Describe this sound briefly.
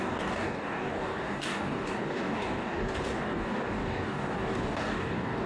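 Steady rushing noise with scattered sharp clicks and taps from hands and tools working vinyl tint film onto a car tail light.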